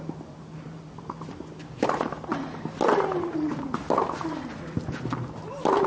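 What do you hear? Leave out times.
Tennis rally on a clay court.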